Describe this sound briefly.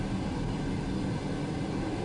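ET2M electric multiple unit running on the line, heard from inside the car: a steady rumble of wheels on rails.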